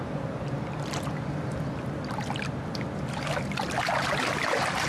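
A steady low drone, then water splashing loudly for about a second and a half near the end.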